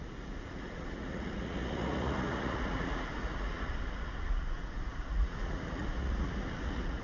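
Heavy surf breaking and washing up the beach, with wind buffeting the microphone. The wash of one wave swells about one and a half seconds in, and the wind rumble gusts near the end.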